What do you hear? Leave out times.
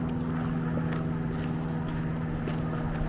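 Footsteps on a sandy dirt trail, a few light irregular steps, over a steady low hum.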